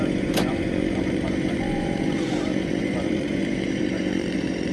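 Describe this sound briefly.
Two-stroke chainsaw engine running at a steady speed without revving.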